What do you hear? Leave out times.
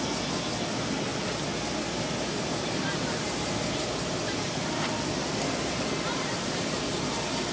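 Steady outdoor hiss with an indistinct murmur of people's voices.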